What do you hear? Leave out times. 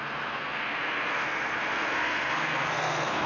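Heavy diesel traffic: a low engine hum that shifts in pitch a few times.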